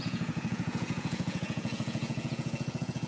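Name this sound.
rooster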